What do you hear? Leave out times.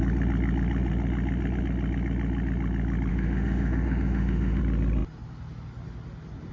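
Dodge Charger Scat Pack's 6.4-litre HEMI V8 idling steadily.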